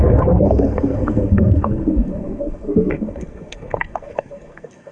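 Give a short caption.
Scuba diver's exhaled bubbles rushing from the regulator, heard underwater.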